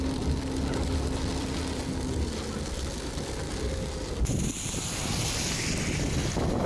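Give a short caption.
Road and engine noise of a car driving on a wet road.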